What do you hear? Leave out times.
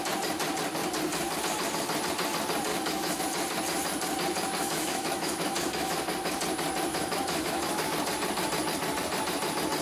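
CNY computerized embroidery machine stitching a design: fast, even needle strokes over a steady motor whine.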